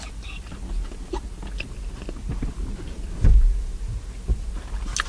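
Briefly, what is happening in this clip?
Close-up chewing and biting into a cheese-filled corn dog, with small wet mouth clicks.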